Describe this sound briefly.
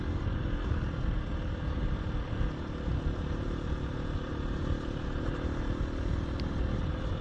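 KTM 350 EXC-F single-cylinder four-stroke dirt bike engine running as the bike rides along, its pitch rising and falling with the throttle.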